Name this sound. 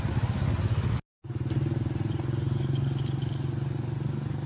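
engine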